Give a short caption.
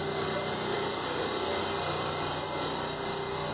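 R68A subway train moving along a station platform.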